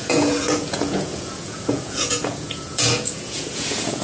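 Metal slotted spatula clinking against a steel kadai and steel plate while fried fritters are lifted out: a few sharp clinks, each with a brief metallic ring, the loudest about three seconds in.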